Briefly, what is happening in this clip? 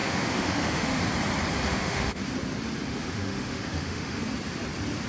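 Steady rushing noise of a fast rocky stream, with wind buffeting the microphone.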